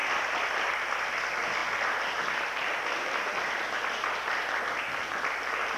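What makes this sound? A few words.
applause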